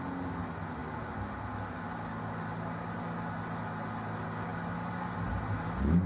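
BMW race car's engine running steadily at low speed, heard from inside the stripped cabin with a constant hiss over the engine note. Near the end the note jumps and wavers in a short burst of throttle.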